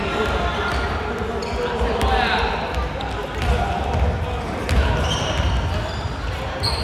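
Basketballs bouncing on a hardwood gym floor, with sharp thumps here and there over indistinct voices, all echoing in a large sports hall. A few short high squeaks come near the end.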